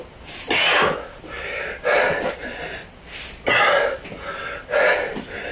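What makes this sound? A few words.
breathing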